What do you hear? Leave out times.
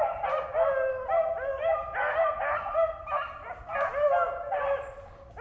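A pack of beagles baying and yelping together almost without a break, hounds in full cry running a swamp rabbit's trail.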